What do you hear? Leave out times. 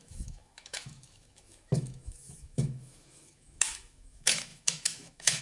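Metal clicks and clacks of an Impala Plus shotgun's barrel and receiver being handled and fitted together as the barrel is seated on the receiver.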